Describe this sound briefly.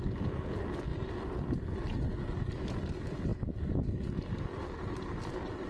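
Steady rumble of wind and road noise on the microphone of a camera travelling along a brick-paved street, with a faint steady hum and scattered small knocks.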